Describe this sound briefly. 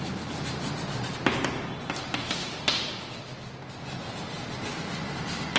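Chalk tapping and scraping on a blackboard as words are written, with three sharper taps. A steady low hum runs underneath.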